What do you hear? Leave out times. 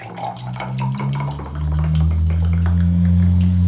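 Close-miked eating of a seafood boil: wet chewing and smacking on shrimp and lobster, with scattered clicks.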